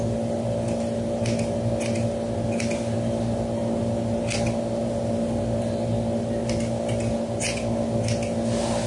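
Grooming scissors snipping the fur on a small dog's face: a handful of faint, scattered snips over a low steady hum.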